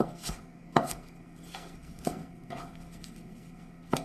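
Chef's knife chopping a stack of perilla leaves on a cutting board: about six separate knife strikes, unevenly spaced.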